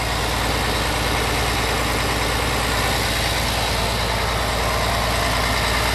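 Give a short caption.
Scania R tractor unit's diesel engine idling steadily.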